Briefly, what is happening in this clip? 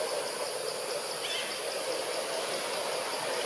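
Forest ambience: a steady hiss of insects and distant birds.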